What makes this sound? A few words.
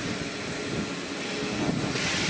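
band saw cutting machine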